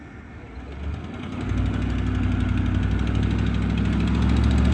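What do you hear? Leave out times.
Ford pickup truck's engine revving under load as it crawls up a steep dirt climb, in two surges.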